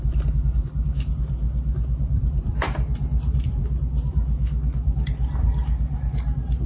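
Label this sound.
eating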